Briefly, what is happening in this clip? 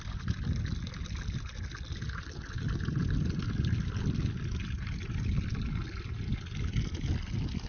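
Water trickling and sloshing in a stone fountain basin, over an uneven low rumble that rises and falls in gusts.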